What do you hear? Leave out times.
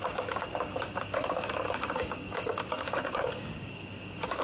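Typing on a computer keyboard: a few scattered keystrokes.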